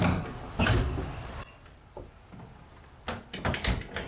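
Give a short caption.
The rear glass panel of a Curtis tractor cab being unlatched and lifted off its frame.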